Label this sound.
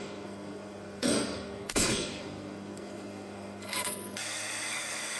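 milling machine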